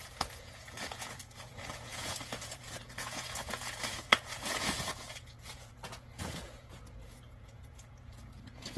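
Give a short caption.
A padded mailer being torn open and crinkled by hand: irregular rustling with several sharp rips.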